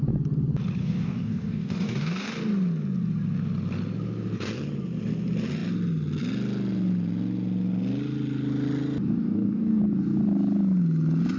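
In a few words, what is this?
buggy engine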